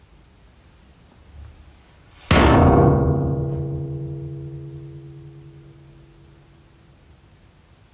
Sound effects > Objects / House appliances
Washer Door Open & Close
Washing machine/washer door opening mildly, then closing loudly.
appliance, laundry, machine, washer, washing